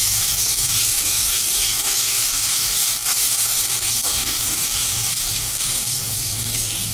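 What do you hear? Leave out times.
Whole boiled eggs frying in hot oil in a metal kadai: a steady sizzle.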